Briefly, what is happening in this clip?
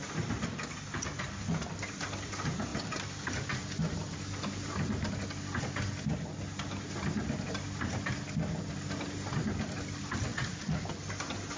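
Automatic coffee-bag valve welding machine running: its vibratory bowl feeders give a steady hum, over a high hiss, with frequent irregular clicks and clacks from the machine's mechanism.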